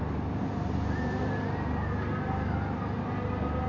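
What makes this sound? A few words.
race car engine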